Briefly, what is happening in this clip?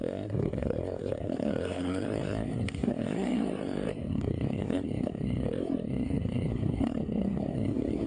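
A Yamaha YZ450F's single-cylinder four-stroke engine running under load on the trail, its pitch rising and falling over and over as the throttle opens and closes. Clatter and scraping from the bike running over the rocky ground.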